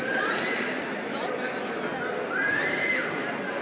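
Spectators shouting over a steady murmur of crowd voices: two shrill, rising yells, a short one about half a second in and a longer, louder one near three seconds.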